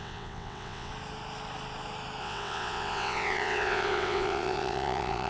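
FMS F4U Corsair 1.7 m electric scale RC model, with a brushless motor turning a four-bladed propeller, flying a low pass. Its steady propeller whine grows louder from about two and a half seconds in, peaks, and drops slightly in pitch as the plane goes by.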